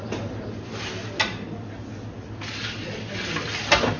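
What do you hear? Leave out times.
Metal utensils clinking and scraping against pans and dishes at irregular intervals.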